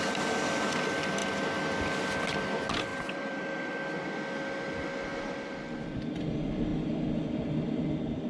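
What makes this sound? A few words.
printer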